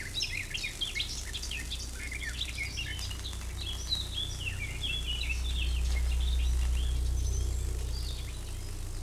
Soundscapes > Urban
Ligne Haute Tension 4 avions
Electric noise & hum of an overhead power line in the countryside; birds in the background. A plane passing. Le bourdonnement et le grésillement d'une ligne à haute tension, dans la campagne bourguignonne. Des oiseaux chantent dans le fond.
ambiance, ambience, birds, buzz, countryside, edf, electricite, electricity, field-recording, haute-tension, hum, noise, overhead-power-line, power, sizzling, voltage